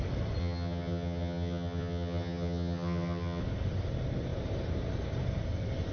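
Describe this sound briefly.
Freight train of grain hopper wagons rolling slowly past, heard from inside a car: a steady low rumble.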